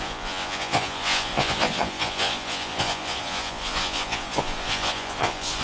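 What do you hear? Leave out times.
Hand saw cutting through black plastic drain pipe in two runs of quick back-and-forth strokes, the pipe ringing under the blade. After the cut come lighter clicks and rustling as the pipe is handled.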